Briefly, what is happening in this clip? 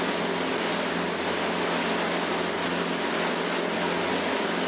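Tour boat's engine running steadily at cruising speed, a constant low drone with an even hiss of water and wind over it.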